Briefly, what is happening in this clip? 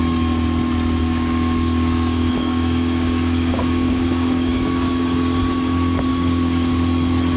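Yamaha 8 hp outboard motor running steadily at constant throttle, its pitch unchanging, while towing a person on an inflatable board.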